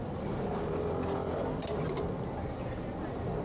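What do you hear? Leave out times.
Busy street ambience: indistinct voices of passers-by over a steady low traffic rumble.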